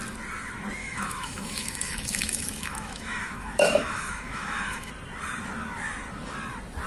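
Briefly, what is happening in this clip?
Crows cawing repeatedly in the background.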